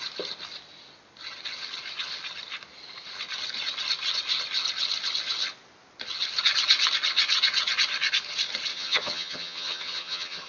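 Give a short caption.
A plastic stirring stick scraping quickly around a plastic bowl, mixing glittery glue and liquid detergent as the slime begins to form. It comes in several bursts of rapid strokes with short pauses between them, and the stick knocks against the bowl a few times.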